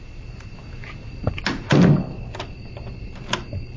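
A door being handled: a few light clicks and knocks, then one heavy thud about two seconds in, with a couple more light clicks after it. A faint steady high-pitched tone runs underneath.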